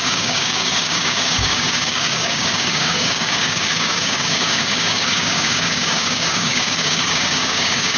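Bathtub faucet running, water pouring steadily into the tub as it fills for a bath.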